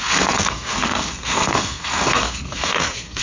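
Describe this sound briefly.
Hardened powder being crunched and crumbled: a continuous crisp crackling with sharp snaps now and then.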